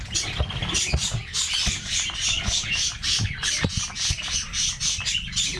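A flock of budgerigars chattering as they feed on seed: a dense, continuous run of short high chirps, several a second.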